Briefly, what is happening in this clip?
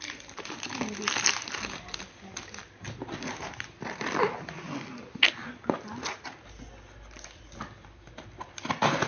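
Glossy printed packaging wrap being torn and crumpled off a parcel box by hand: irregular crinkling and ripping with frequent sharp crackles.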